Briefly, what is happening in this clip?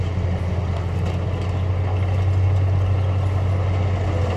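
Heavy diesel dump truck engines running steadily with a low hum.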